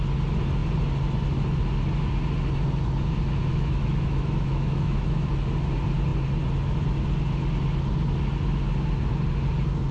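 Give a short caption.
Helicopter in flight: a steady, unchanging drone of rotor and engine with a strong low hum.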